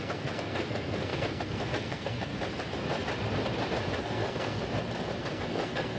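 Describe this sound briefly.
Freight train of tank wagons rolling past close by, wheels clattering steadily over the rail joints.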